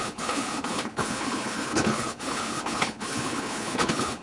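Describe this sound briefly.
Printer working through a print job.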